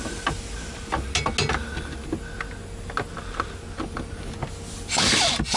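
Scattered light clicks and taps of a socket on a long extension being worked onto a bolt behind a truck dashboard. About four and a half seconds in come two loud bursts, about a second each, of a cordless power driver spinning the extension.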